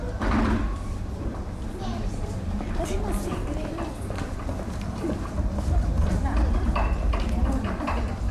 Nova Gorica, Slovenija, Bevkova Knjižnica - Knjižnični Ambient